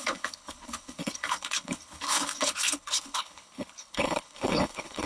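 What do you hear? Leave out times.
Rustling and light clicks of paper and a book being handled on a small plywood desk board.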